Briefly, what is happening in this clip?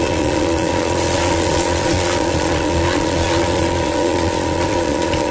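A spatula stirring thick dal-and-jaggery puran filling in a non-stick pan, with a few faint scrapes, over a steady mechanical hum that holds several even tones.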